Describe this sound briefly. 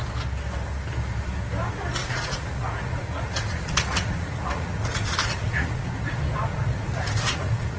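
Carving knife whittling a wooden mallard decoy head: faint, irregular short scrapes and clicks of the blade cutting into wood, over a steady low hum.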